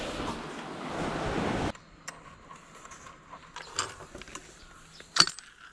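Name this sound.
waves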